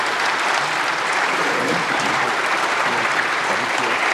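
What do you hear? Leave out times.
Sustained applause from members filling a large parliamentary chamber, a steady dense patter of many hands.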